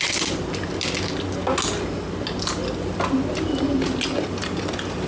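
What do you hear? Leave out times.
Crunchy hard taco shells being bitten and chewed.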